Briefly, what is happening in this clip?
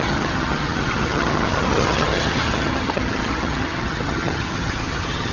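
Steady rain on a wet street.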